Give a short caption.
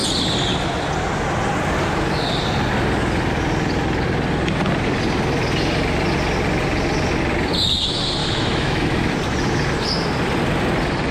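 Go-kart engine running hard and steady, heard from the driver's seat, with short tyre squeals several times through the corners and an occasional knock.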